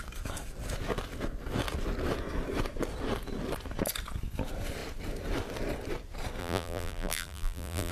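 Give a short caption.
Close-miked crunching and chewing of big mouthfuls of soft shaved ice, a continuous dense crackle of many small crunches. A plastic spoon scrapes and scoops through the ice in the pot between bites.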